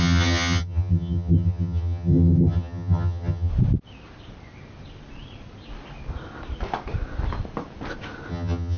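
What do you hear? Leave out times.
Flux-core wire welder welding a steel boat stand.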